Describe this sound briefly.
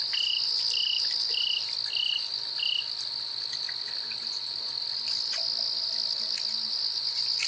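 Night insect chorus: crickets trilling steadily in a high pitch.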